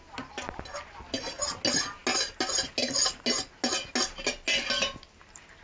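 A spoon and fork scraping and clinking against a metal bowl while scooping noodles: one sharp clink about half a second in, then a run of quick short scrapes, about three a second, that stop about four and a half seconds in.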